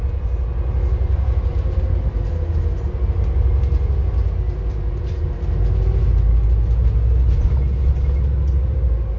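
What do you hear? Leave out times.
A Scania N280UD double-decker bus driving, heard from the upper deck: its compressed-natural-gas Scania DC09 engine and Voith four-speed automatic give a steady low rumble, with a whine that wavers in pitch.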